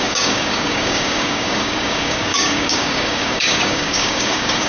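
Fork clinking against a plate while eating: a handful of sharp clinks, one near the start and several close together in the second half, over a low steady room hum.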